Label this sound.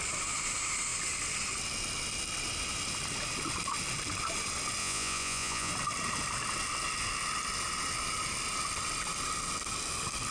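scuba bubbles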